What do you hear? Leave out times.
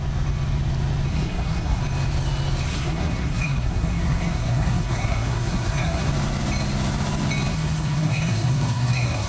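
Union Pacific EMD SD70M diesel locomotive sounding its air horn in several blasts, the last one long.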